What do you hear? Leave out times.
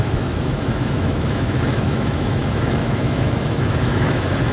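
Cabin noise inside a supercharged Lexus IS200 driving at speed: the straight-six engine runs steadily as a low drone under road and wind noise.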